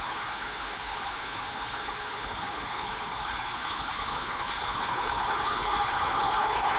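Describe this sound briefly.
Hot-air blower and fans of an automatic BGA rework station running steadily during a staged heating cycle.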